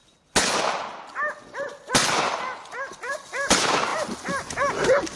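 Hunting dogs barking and yelping rapidly as they bay a wounded wild boar. Three loud gunshots, about a second and a half apart, sound over the barking.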